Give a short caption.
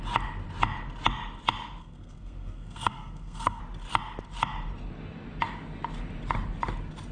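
Chef's knife chopping green onion, garlic and ginger on a thick wooden cutting board.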